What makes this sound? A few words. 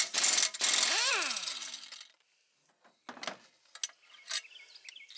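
air wrench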